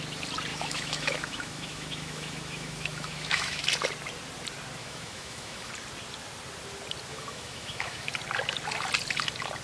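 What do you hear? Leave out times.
Shallow river water sloshing and trickling as hands pick snails off the riverbed, with a few sharp clicks of snail shells dropped into a metal bowl.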